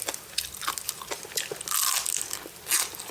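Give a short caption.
Close-miked chewing of crisp raw greens: a long run of short, sharp crunches and wet clicks.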